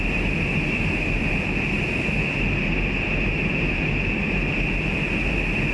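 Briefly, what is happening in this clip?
Fans of a large wind chamber running to spin up an indoor tornado vortex.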